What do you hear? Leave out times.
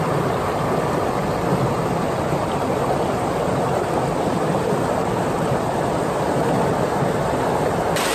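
Rushing water of a small mountain creek tumbling over rocks and riffles, running high with snowmelt: a steady, even hiss.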